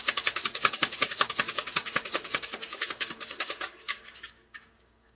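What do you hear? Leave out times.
Tarot cards being shuffled by hand.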